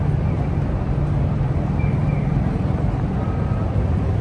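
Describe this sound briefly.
Busy street ambience: a steady low engine hum under faint crowd chatter.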